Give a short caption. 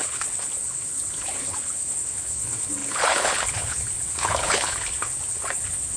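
Muddy water splashing and sloshing as a man heaves at a buffalo carcass in a shallow wallow, in a few separate surges.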